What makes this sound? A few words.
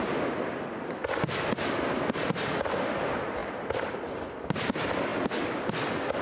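fireworks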